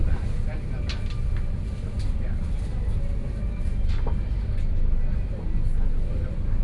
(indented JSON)
{
  "title": "South Xizang Road, Shanghai - Line 8 (Shanghai)",
  "date": "2013-11-28 13:14:00",
  "description": "from Laoximen Station to South Xizang Road Station, Binaural recording, Zoom H6+ Soundman OKM II",
  "latitude": "31.22",
  "longitude": "121.48",
  "altitude": "11",
  "timezone": "Asia/Shanghai"
}